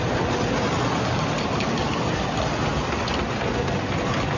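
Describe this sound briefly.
Tinplate three-rail toy trains running on metal track.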